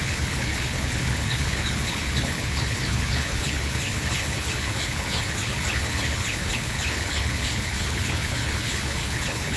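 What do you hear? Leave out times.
Ducklings peeping: quick runs of short, high chirps in two spells.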